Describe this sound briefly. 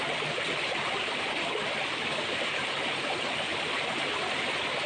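Stream water running steadily, an unbroken rush of flowing water.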